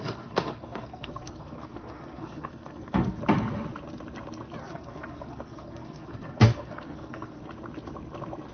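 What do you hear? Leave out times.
Pot of soup boiling with a steady bubbling, broken by several sharp clinks and knocks of kitchen things being handled.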